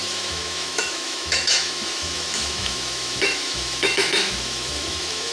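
Diced onion, garlic and ginger sizzling softly in olive oil in a stainless steel pan while a metal spoon stirs them, clinking and scraping against the pan a few times, most sharply about one and a half seconds in and again around three and a half to four and a half seconds in.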